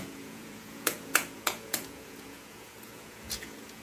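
An egg tapped hard to crack its shell: a run of short, sharp clicks, four in quick succession about a second in, then a lighter one later.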